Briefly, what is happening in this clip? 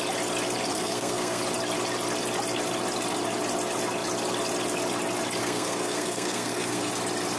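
Aquarium filter or pump running, with a steady trickle and bubbling of water into the tank over a constant low hum.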